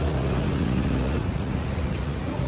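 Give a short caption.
Steady hiss of heavy rain.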